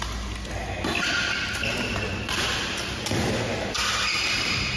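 Badminton rally: rackets striking the shuttlecock, two sharp smacks about a second and a half apart, with short squeaks of shoes on the court mat in between.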